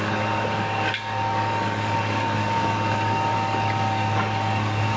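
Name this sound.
tractor engine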